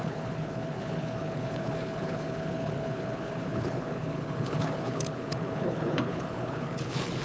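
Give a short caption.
Hot oil sizzling steadily as battered Korean fish cakes deep-fry in a stainless steel fryer tray, with the light clink of metal tongs.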